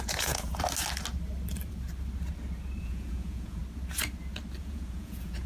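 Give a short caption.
Digimon trading cards being picked up and flicked through in the hand.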